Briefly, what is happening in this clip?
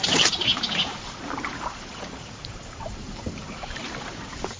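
Wooden boat pushing through a dense reed bed: reed stalks rustle and scrape along the hull with many small clicks and knocks.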